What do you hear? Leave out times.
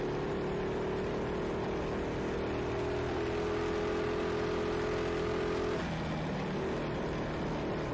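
Mini bike's small engine running hard at riding speed, its pitch dropping and climbing back again a few times as the throttle eases off and opens up.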